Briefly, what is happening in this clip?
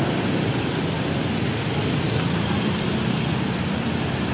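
Steady road traffic: engines of cars, pickups, motorcycles and buses running in slow, congested city traffic.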